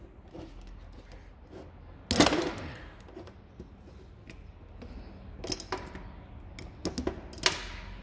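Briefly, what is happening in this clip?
Screwdriver prying and scraping at the steel cage and balls of a worn front wheel bearing still seated in a Citroën C15 hub knuckle, breaking the cage apart to get the bearing out.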